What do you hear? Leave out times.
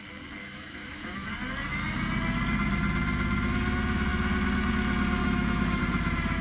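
Cordless drill boring holes through a radiator's aluminium mounting bracket, in several runs.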